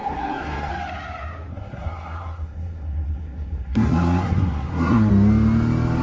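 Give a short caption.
Drift cars on track: engines held at high revs, the pitch swinging up and down as the cars slide, with tyre noise underneath.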